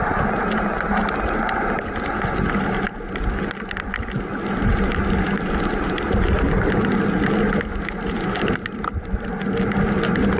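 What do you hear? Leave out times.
Muffled underwater water noise picked up by a camera in a waterproof housing as snorkelers swim by.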